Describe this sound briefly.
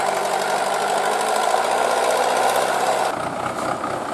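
Farm tractor's diesel engine running steadily under load as its cage wheels churn through a puddled paddy field.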